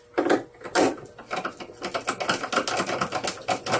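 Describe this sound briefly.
Light clicks and taps of hand-fitting a small hex-head screw into the plastic rudder mount with a hex driver.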